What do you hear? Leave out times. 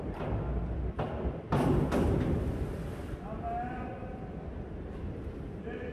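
Indoor swimming pool during a race: swimmers splashing.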